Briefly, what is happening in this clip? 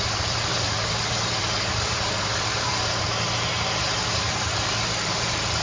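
International Harvester 3788 2+2 tractor's diesel engine running steadily under load while pulling a planter across a field.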